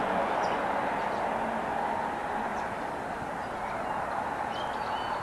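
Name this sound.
birds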